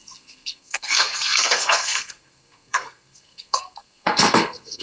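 Handling noises as a baking sheet of cookie dough is taken from the freezer: clicks and a stretch of rustling clatter, then a thump about four seconds in as the sheet is set down on the counter.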